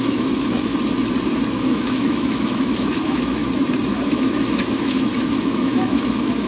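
Deep fryer running steadily, with potato sticks bubbling in the hot oil of a mesh basket during their second fry. The sound is an even, low rumble with a few faint ticks.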